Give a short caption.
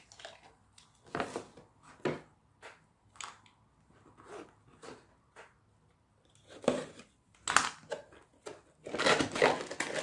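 A cardboard toy box with a clear plastic window being handled and opened.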